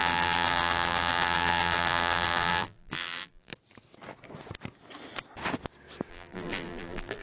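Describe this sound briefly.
Power tool motor running in several bursts.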